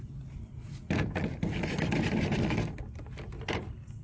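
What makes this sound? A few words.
bubble gun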